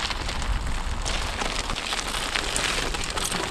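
Mountain bike ridden over a rocky gravel trail: tyres crunching on loose stones, with scattered clicks and knocks from the bike and a low rumble underneath.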